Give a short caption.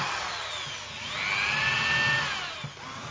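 Benchtop drill press running at a steady pitch.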